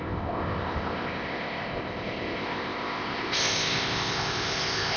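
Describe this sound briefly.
PESA diesel railbus passing close by: its engine note grows louder.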